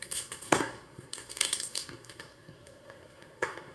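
Small clicks and rustles of handling, a handful of sharp ones scattered through, as a new lipstick is unwrapped and opened.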